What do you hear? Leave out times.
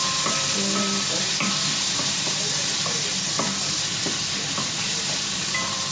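Food sizzling steadily in a frying pan as it is stirred and turned with a wooden spatula, with scattered light scrapes and taps of the spatula against the pan.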